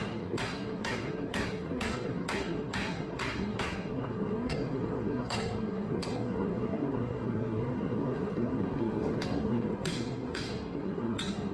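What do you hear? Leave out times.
Blacksmith's hand hammer forging a hot steel bar, each blow ringing sharply.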